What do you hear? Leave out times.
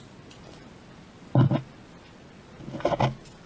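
Steel dental pick clicking and knocking against the slide catch spring and steel frame of a Magnum Research Desert Eagle Mark XIX pistol as the spring is pried out of its retaining hole. About seven sharp, separate clicks at uneven spacing.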